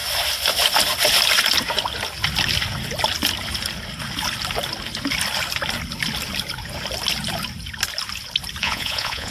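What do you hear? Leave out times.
Gold pan being worked in creek water: water sloshing and trickling as the top layer of gravel is washed off, with many small clicks of stones in the pan.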